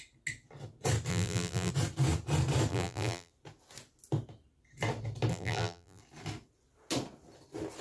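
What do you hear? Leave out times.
Utility knife blade drawn along a metal straight edge, slicing through the woven backing of a carpet in a series of scratchy, ripping cuts.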